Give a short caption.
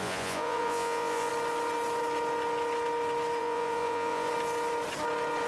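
Alco WDM3A diesel locomotive's horn, heard from inside the cab, sounding a loud chord of several notes in long held blasts.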